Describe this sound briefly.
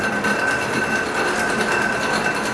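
Fribourg water-ballast funicular running on its track: a steady rattle of steel wheels, rack gear and cable rollers with a high steady whine, fading gradually as the car draws away down the slope.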